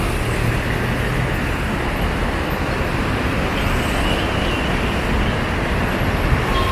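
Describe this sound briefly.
Busy city road traffic.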